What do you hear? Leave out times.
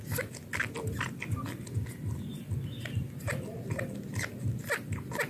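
Baby macaque sucking milk from a plastic feeding bottle.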